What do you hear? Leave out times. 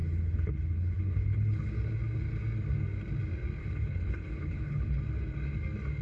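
Outboard motor of a small aluminium boat running steadily at speed, with wind on the microphone and water rushing past the hull.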